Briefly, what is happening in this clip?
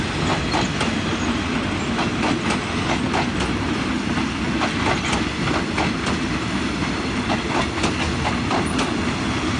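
Passenger coaches of a long train rolling past. Steel wheels click over the rail joints in quick clusters above a steady rumble.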